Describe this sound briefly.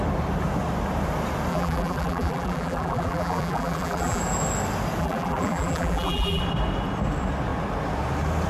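City street traffic heard from the roof of a moving car: a steady low rumble of engines and tyres.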